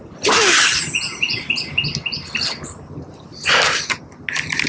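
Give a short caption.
Small birds chirping on and off, with light clicks and rustles from handling the fishing rod and reel.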